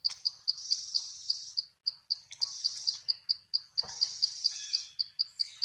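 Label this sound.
insects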